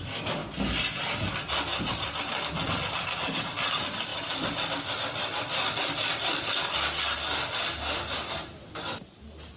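Hand saw cutting through orange plastic electrical conduit with rapid back-and-forth strokes, stopping shortly before the end.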